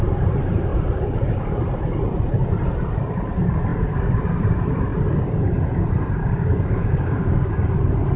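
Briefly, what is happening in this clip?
Steady road noise of a car driving at speed, heard from inside the cabin: an even low drone of tyres and engine.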